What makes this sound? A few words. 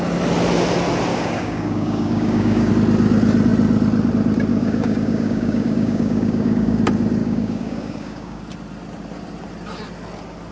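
diesel engine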